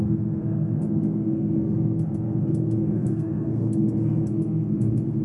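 Wind turbine installation running during a full-scale test: a loud, steady drone with a constant humming tone, with a few faint ticks on top.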